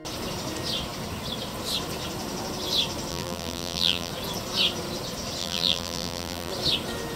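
A bird calling over and over, a short high chirp falling in pitch about once a second, over steady outdoor ambience.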